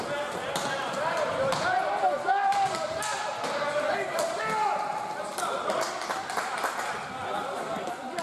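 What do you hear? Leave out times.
Inline roller hockey in play: irregular sharp clacks and knocks of sticks, puck and skates on the plastic rink floor, over the continuous voices of players and onlookers.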